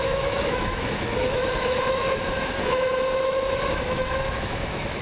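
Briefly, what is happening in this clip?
Electric go-kart motor whining, its pitch climbing slowly as the kart accelerates and dropping sharply as it slows into corners, several times over, above a steady rushing noise.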